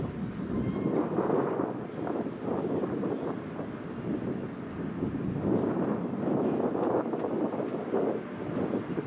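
Wind buffeting the microphone, rising and falling in gusts, with stronger gusts about one and a half seconds in and again past the middle.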